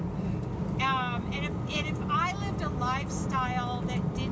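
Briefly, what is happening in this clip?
Steady engine and road drone inside a moving semi-truck's cab, with a woman's voice carrying on over it.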